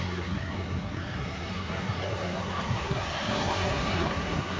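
Great Western Railway Class 800 bi-mode train running past close by, with a steady sound of wheels on the rails over the low hum of its underfloor diesel engines.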